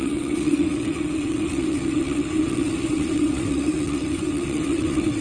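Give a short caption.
A homemade valveless pulse jet built from hardware-store parts, running on propane with compressed air fed in from an air compressor. It makes a loud, steady drone with a strong low tone and a hiss of rushing air, starting abruptly.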